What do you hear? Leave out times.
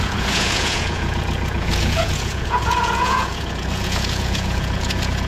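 Small farm tractor's diesel engine running steadily while it works a hydraulic sugarcane grab loader, with occasional short clanks.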